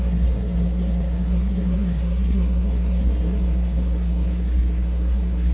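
Steady electrical mains hum with a faint hiss and a thin high steady whine on the broadcast audio line, with nothing else heard.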